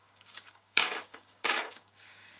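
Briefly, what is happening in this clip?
Handling noise from putting down strips of double-sided tear and tape on cardstock panels.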